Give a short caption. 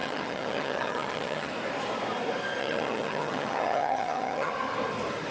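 Steady murmur of a crowd in a large indoor hall, many voices blending into one even din.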